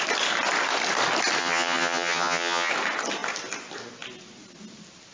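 Audience applauding, a dense patter of many hands clapping that thins and dies away over the last couple of seconds, then cuts off suddenly near the end.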